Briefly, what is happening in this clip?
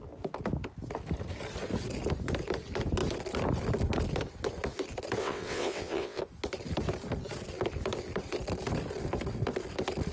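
A hockey stick clacking and knocking against a plastic street-hockey puck and the patio tiles, a quick run of sharp hits.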